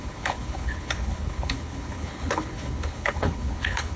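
A Macintosh PowerBook 180's plastic lid being folded shut: a scatter of light plastic clicks and taps, the loudest few in the second half as the lid comes down onto the base.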